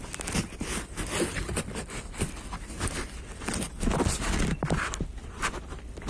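Footsteps of a person walking, with irregular rustles and soft clicks; a few louder steps come about four and five seconds in.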